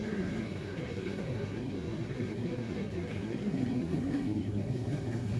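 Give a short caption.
A train rolling steadily past: a continuous rumble of wheels on rail, with a faint high wheel squeal coming and going.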